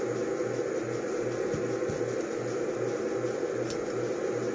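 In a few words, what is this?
hum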